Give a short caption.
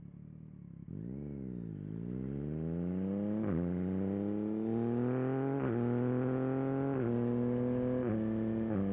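Yamaha XSR900's inline-three engine through a Spark aftermarket exhaust, pulling away and accelerating hard through several quick upshifts, the pitch climbing and breaking at each shift.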